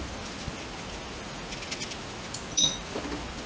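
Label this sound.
paintbrush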